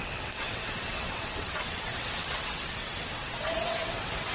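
Outdoor background with a few brief high chirps and light clicks, and one short mid-pitched call a little before the end.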